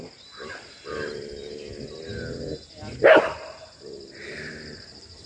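Street dogs in a pack: one dog barks once, loudly and sharply, about three seconds in, with fainter low sounds coming and going before and after it.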